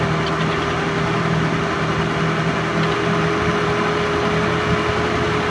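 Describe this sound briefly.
Steady motor hum and whirr of a running film projector, with a constant whine held throughout.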